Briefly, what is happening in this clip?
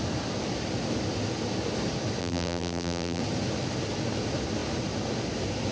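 Waterfall and river water rushing steadily.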